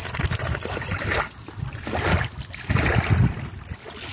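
Wind buffeting the microphone in uneven gusts over the gentle wash of small ripples lapping at the shoreline.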